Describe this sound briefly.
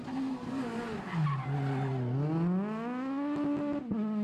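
Rally car engine at high revs: its pitch falls as it slows, climbs hard under acceleration.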